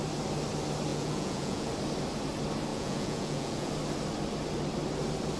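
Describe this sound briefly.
Stationary Odakyu electric commuter train at the platform, its on-board equipment running in a steady hum and whir.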